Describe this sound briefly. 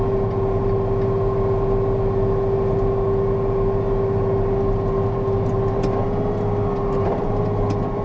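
John Deere 6115M tractor running steadily under load while pulling a PTO-driven lime spreader, heard from inside the cab, with a steady whine over the engine hum.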